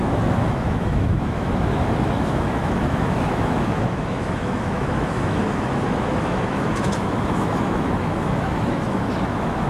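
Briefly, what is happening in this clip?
Steady roadway traffic noise from a busy city boulevard, with indistinct voices mixed in.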